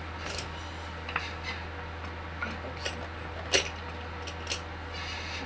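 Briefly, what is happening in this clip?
Sharp clicks and light knocks of office chair parts being handled during assembly, about four in all.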